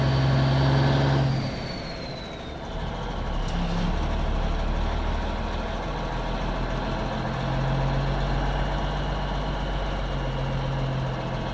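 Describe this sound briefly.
Semi truck's diesel engine heard from inside the cab, running as the truck moves off slowly. A whine climbs gradually with the engine getting louder.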